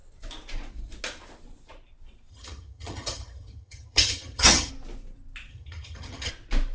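Plastic and metal parts of a Graco Blossom high chair knocking and clicking as the seat base is pushed onto the leg frame, with the loudest snap about four seconds in: the spring-loaded locking buttons clicking into their holes.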